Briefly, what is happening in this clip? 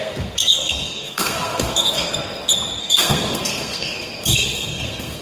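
Badminton doubles rally.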